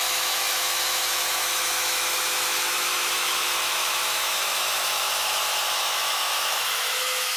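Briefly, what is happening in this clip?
Corded jigsaw cutting through plywood, running steadily.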